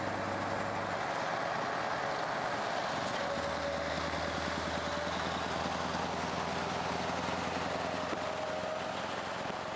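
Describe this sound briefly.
Scania R500 truck's V8 diesel running at motorway speed beside the recording car, a low drone over heavy tyre and wind rush.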